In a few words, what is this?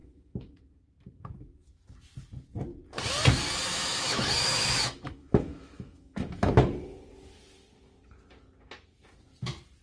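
cordless drill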